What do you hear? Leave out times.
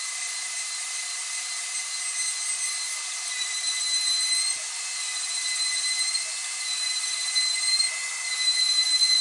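Homemade CNC router drilling holes into a sacrificial plate with a 6 mm cutter.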